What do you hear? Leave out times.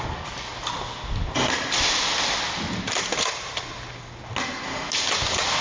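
Airsoft guns firing.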